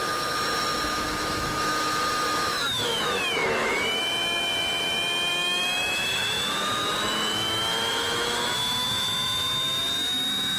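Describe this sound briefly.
Electric pusher motor and propeller of a Bixler 3 RC plane whining, heard from the onboard camera.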